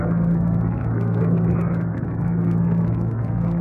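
A steady low hum under a soft, even wash of room noise.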